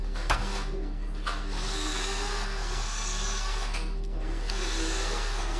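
A small motor-driven tool running in two spells of about two seconds each, with a short pause between, and a sharp click about half a second in.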